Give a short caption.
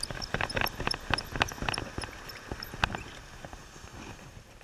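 Surf and wind noise on the microphone, broken by bursts of rapid clicks and knocks as a Penn Squidder conventional surf reel and rod are handled and worked. The knocking is loudest and densest.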